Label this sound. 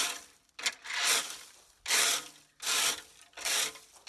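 rake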